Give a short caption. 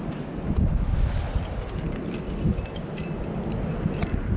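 Metal climbing gear, karabiners and quickdraws on a harness, jingling and clinking irregularly as a climber moves and places protection on granite, with scrapes against the rock. A low rumble of wind on the microphone runs underneath.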